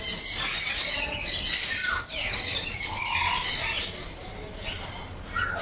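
A flock of Indian ringneck parakeets squawking and screeching at once, many shrill overlapping calls. The din eases for a moment past the middle and picks up again near the end.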